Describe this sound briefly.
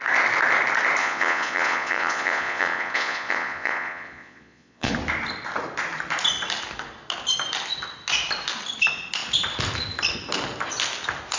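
Table tennis rally in a large hall.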